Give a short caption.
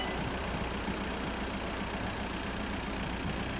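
NMBS MS80 electric multiple unit running over the level crossing and away.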